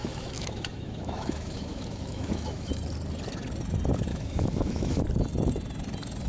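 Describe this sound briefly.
Wind and water noise aboard a small inflatable boat at sea: a steady low rumble.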